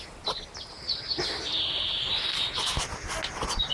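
A bird singing: a long high note in the middle, then a run of short high chirps near the end, with a few faint clicks.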